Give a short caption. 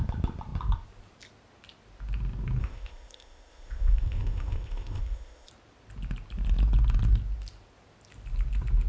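Close-miked ASMR water sounds.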